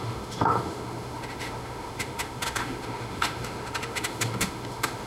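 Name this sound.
knife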